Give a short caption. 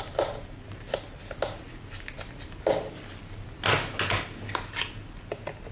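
Scattered light clicks and taps from handling an opened iPhone 6 and its display assembly, which is closed down onto the phone's frame.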